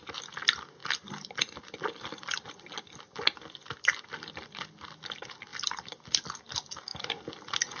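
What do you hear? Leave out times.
Close-miked chewing of raw croaker sashimi: a dense, continuous run of small wet clicks from the mouth.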